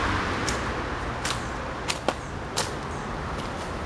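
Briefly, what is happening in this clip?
Footsteps on dry leaf litter and twigs.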